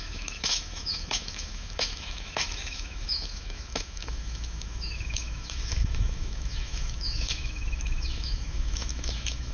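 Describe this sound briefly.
Machete chopping and scraping at a roasted cow leg on a wooden block.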